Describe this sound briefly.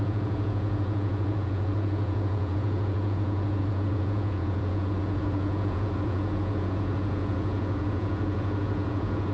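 Steady drone of a Diamond DA42-VI's twin turbo-diesel engines and propellers in cruise, heard inside the cabin: a strong low hum with steady tones above it that does not change.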